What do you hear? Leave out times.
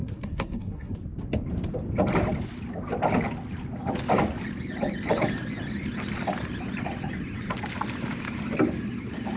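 Small waves lapping and slapping against a boat's hull, with many short clicks and knocks.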